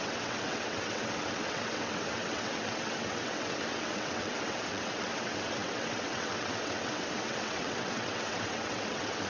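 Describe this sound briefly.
A waterfall's steady, unbroken rush of falling water, full and loud with a strong hiss.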